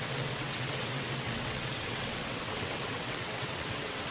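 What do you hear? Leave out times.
Steady outdoor background hiss with a faint low hum underneath.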